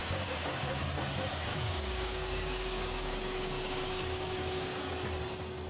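Ground fountain firework (flower pot) spraying sparks with a steady hiss that fades away near the end.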